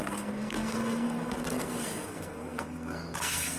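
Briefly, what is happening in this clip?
Boxes of trading cards being handled on a tabletop: picked up, stacked and set down, giving a run of irregular knocks, taps and scrapes over a steady low hum.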